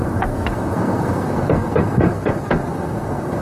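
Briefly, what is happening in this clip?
Hammer knocks on a roof: a few scattered taps.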